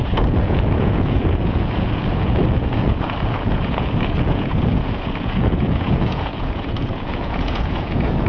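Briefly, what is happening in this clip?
Wind buffeting the microphone of a camera on a mountain bike riding fast down dirt singletrack, over a constant low rumble and rattle of the tyres and bike on loose dirt and rocks.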